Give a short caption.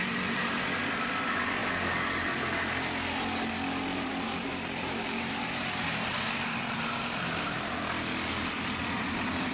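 Racing go-kart engines running at speed, a steady drone that shifts a little in pitch as the karts go around the track.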